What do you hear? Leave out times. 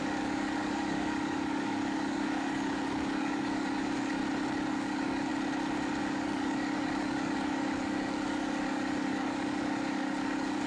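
A 2024 Phatmoto Rover motorized bicycle's small 79cc four-stroke gas engine running steadily at cruising speed, holding one even note throughout.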